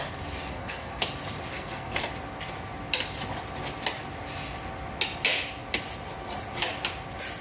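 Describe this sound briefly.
Restaurant kitchen clatter: plates and utensils clinking and knocking in short, irregular clicks over a steady hum of kitchen equipment.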